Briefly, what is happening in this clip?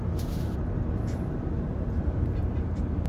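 Steady road noise of a car travelling at speed, heard from inside the car: a deep, even rumble of tyres and engine.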